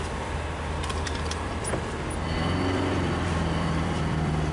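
Truck engine running on wood gas from a homemade gasifier, heard from inside the cab while driving. It gets louder with a slight rise in pitch about two and a half seconds in.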